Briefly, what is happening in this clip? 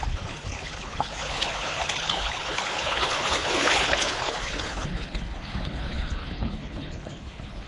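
Seaside ambience on a rock breakwater: water lapping and gurgling among the stones.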